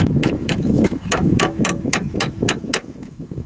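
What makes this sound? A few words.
ticking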